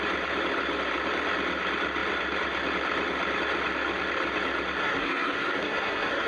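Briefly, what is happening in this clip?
Moto Guzzi Stelvio's transverse V-twin idling steadily just after a cold start in near-freezing weather.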